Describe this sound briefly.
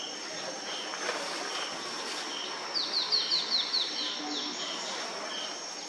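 Insect chorus in forest.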